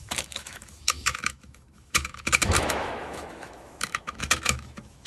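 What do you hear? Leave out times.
Rifle cartridges being pressed one after another into a steel Kalashnikov magazine, a quick run of sharp metallic clicks. A few loud gunshots from other rifles on the range ring out among them, each with a long echoing tail.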